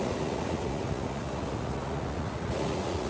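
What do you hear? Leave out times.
Small ocean waves breaking and washing up a sandy beach.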